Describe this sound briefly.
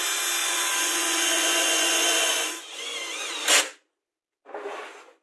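Cordless drill with a countersink bit drilling into plywood.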